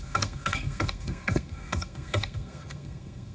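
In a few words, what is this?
ceiling fan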